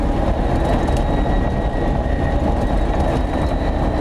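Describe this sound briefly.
V8 engine of a 4x4 off-road race car running hard, heard inside the cab: its note climbs as it accelerates and drops back at each gear change, over a steady rumble of tyres on the gravel track.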